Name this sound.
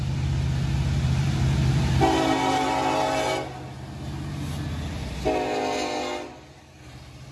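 freight train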